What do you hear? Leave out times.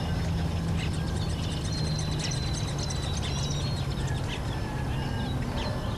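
Birds calling in woodland: many short, high chirps and down-slurred notes, scattered and repeated, over a faint steady high tone.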